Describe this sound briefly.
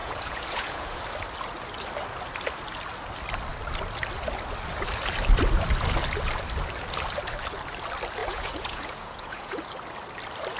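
A paintbrush stroking acrylic paint across paper: faint scratchy brushing with small clicks, and a few low bumps.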